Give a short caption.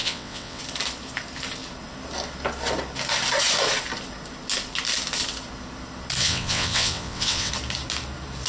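Paper and foil packaging being handled.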